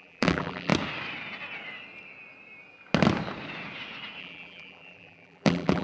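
Aerial firework shells bursting: two sharp bangs half a second apart near the start, another about two and a half seconds in, and two more near the end. Each bang trails off over a couple of seconds.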